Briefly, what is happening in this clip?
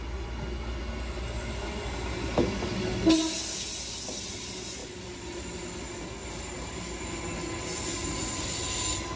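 Queensland Rail electric suburban train running past at close range: a steady rumble with a thin, even whine and high wheel squeal.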